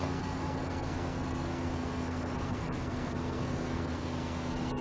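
Powered parachute's engine and propeller droning steadily in cruise flight. The sound cuts out for a split second right at the start.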